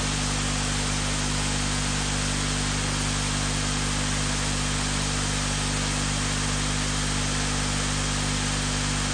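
Steady hiss with a low hum beneath it, unchanging throughout, with no other sound.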